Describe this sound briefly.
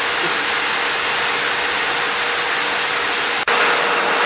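Steady, loud machinery and ventilation noise in a destroyer's engineering spaces underway: an even roar with faint steady whines.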